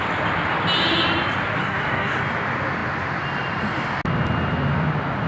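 Steady street traffic noise, an even rushing hum, briefly cut off about four seconds in.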